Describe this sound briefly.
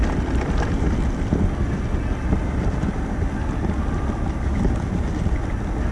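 Steady wind rushing over the microphone while riding on an electric wheelchair bike attachment, over a low rumble from the moving handbike.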